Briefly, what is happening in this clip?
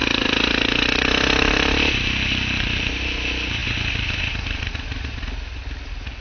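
Suzuki LTZ 400 quad's single-cylinder four-stroke engine running under riding, its note rising and falling with the throttle, heard from the rider's helmet.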